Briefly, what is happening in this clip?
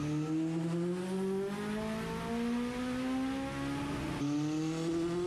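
Turbocharged Honda Prelude H22 four-cylinder engine on a dyno pull.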